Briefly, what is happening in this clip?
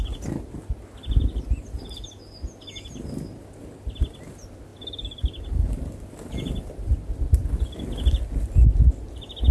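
Small songbirds at a feeder calling.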